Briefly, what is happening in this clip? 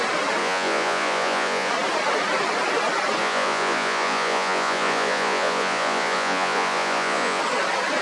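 Mountain river rushing: a steady, unbroken sound of flowing water.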